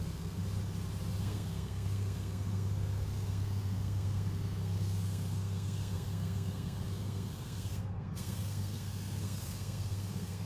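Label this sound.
spray gun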